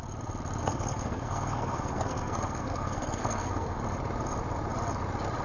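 Royal Enfield Classic 350's single-cylinder engine running steadily under way, heard from the bike itself with a rapid, even thump. The sound builds over the first second.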